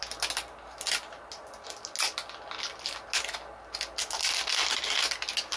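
Thin plastic candy wrapper crinkling and tearing as it is worked open by hand: irregular sharp crackles, busiest and loudest about four to five seconds in.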